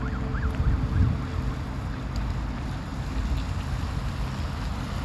Soundscapes > Urban
An electric bus passing the recorder in a roundabout. The sound of the bus tires can be heard along with siren sound of an emergency vehicle in the background Recorded on a Samsung Galaxy A54 5G. The recording was made during a windy and rainy afternoon in Tampere.